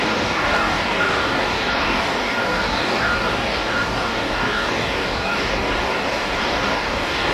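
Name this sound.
backup alarm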